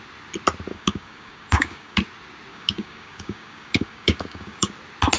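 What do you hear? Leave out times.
Typing on a computer keyboard.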